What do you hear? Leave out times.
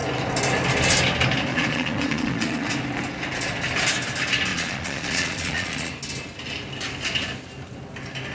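Wire shopping cart being pushed along a store floor, its wheels and basket rattling.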